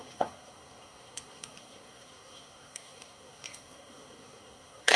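Light clicks and taps of a screwdriver and small metal parts as a small-engine carburetor is taken apart by hand, a handful of separate ticks spread over a few seconds. A short, loud burst of noise about five seconds in.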